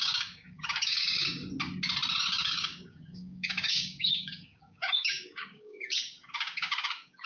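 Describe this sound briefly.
Pet budgerigars chattering, a busy run of short chirps and squawks with brief pauses in between.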